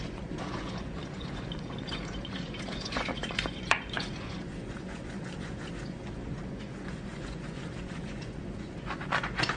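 A lemon half twisted and squeezed on a manual plastic citrus reamer over a glass jar, the juice squelching and dripping. About halfway through, a whole lemon is pressed and rolled on the countertop under a palm. Scattered short squelches and clicks sound over a steady low hum.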